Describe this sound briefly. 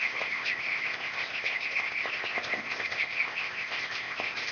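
A flock of caged quail chirping, a dense, unbroken chatter of many short calls.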